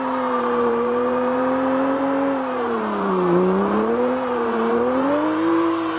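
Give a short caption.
Toyota GR Supra engine held at high revs during a burnout, its pitch rising and falling repeatedly as the throttle is worked while the rear tyres spin.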